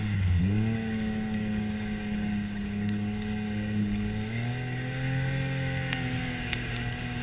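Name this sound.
snowmobile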